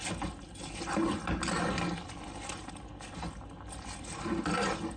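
Steel spoon stirring soaked basmati rice and masala in an aluminium pressure cooker: soft scraping of wet rice, with a few light clinks of the spoon against the pot about one and a half seconds in and near the end.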